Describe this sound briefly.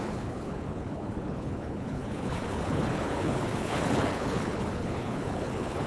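Ocean surf.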